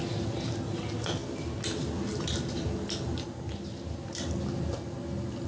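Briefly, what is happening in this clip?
Close-miked chewing of puri and curry.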